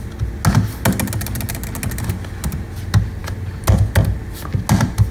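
Typing on a laptop keyboard: a quick, irregular run of key clicks, with a few harder key strikes among them.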